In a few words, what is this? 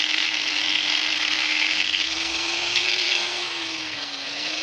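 power tool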